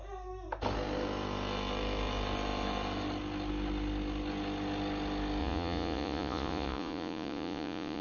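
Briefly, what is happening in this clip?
Philips Senseo pod coffee machine brewing.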